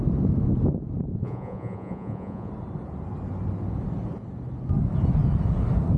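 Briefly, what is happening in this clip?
Wind rushing over a microphone mounted on the outside of a moving pickup truck, over a steady low road and engine rumble from the truck driving.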